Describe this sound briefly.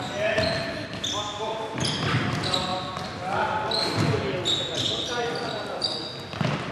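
Futsal being played in an echoing sports hall: sneakers squeaking sharply and often on the wooden court, the ball thudding off feet and floor, and players' shouted calls.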